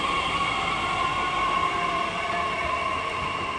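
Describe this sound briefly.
Electric train running past with a steady whine and traction tones that rise slowly in pitch as it accelerates.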